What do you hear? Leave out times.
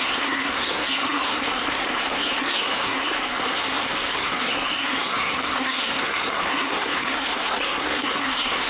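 Steady running water like a stream.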